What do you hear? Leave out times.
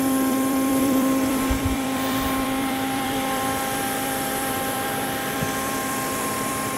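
TIG welding arc on header tubes buzzing steadily: a constant, even hum with a faint hiss over it.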